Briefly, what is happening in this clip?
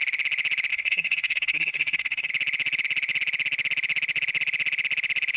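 Chorus of Great Plains toads giving their continuous high, pulsed trill.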